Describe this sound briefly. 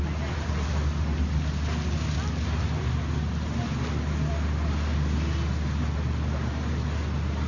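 Sightseeing boat's engine droning steadily, with wind rushing over the microphone and water washing past the hull. Faint passenger voices come and go.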